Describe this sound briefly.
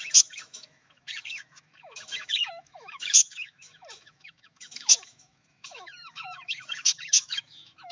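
A flock of budgerigars chattering and warbling.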